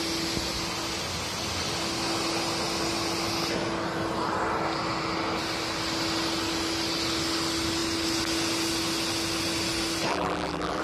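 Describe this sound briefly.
Vacuum cleaner running steadily, with a hose, metal wand and floor nozzle drawn over concrete stair treads.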